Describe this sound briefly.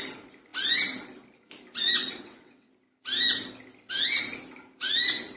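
Male brown-throated sunbird calling over and over.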